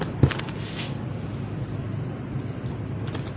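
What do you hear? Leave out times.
A plastic tub of frozen soup in a thin plastic bag being handled and turned over: scattered clicks, taps and crinkles.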